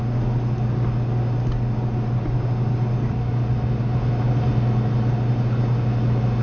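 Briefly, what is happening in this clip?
Steady low appliance motor hum with a light hiss.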